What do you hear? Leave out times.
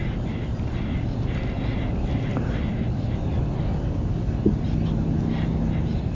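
Baitcasting reel being wound in while a small hooked fish is played from a kayak, over a steady low wash of wind and water.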